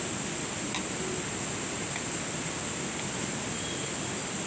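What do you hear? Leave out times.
Metal spoon clinking against a stainless steel cooking pot and a ceramic bowl as soup is spooned out: about a dozen light, ringing clinks at uneven intervals, over a steady hiss.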